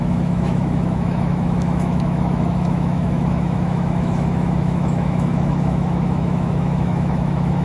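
Inside a Class 156 Super Sprinter diesel multiple unit on the move: a steady low drone from the underfloor diesel engine and running gear, with wheel-on-rail noise, holding level throughout.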